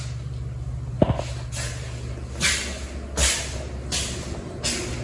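Steady low hum of an empty room, with soft swishes about once a second from the person walking with the handheld camera, and one sharp click about a second in.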